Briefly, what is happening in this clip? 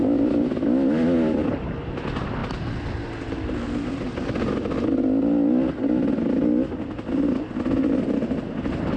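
KTM 300 XC two-stroke single-cylinder dirt bike engine being ridden on a rough trail.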